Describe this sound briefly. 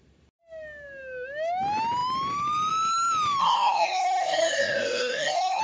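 Vehicle siren wailing.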